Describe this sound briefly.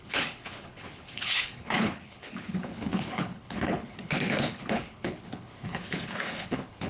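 Cordless handheld blower switched on.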